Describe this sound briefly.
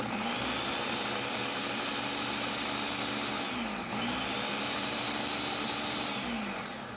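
Countertop blender running at high speed, puréeing tomatoes for a salsa. The motor starts suddenly, its whine dipping briefly in pitch now and then.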